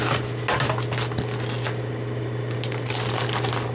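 Handling of a shrink-wrapped Blu-ray case as its cardboard slipcover slides off: quiet, scattered rustles and clicks of plastic wrap and card, with a short burst of crinkling about three seconds in.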